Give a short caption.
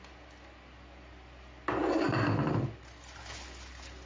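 Hands rubbing butter over a raw turkey leg in a foil-lined pan: faint squishing and soft rustles and clicks of the parchment and foil.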